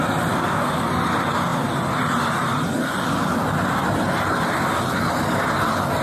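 Long-handled gas torch on a hose burning steadily and loudly, its flame played along the edges of pine deck boards to char them for shou sugi ban.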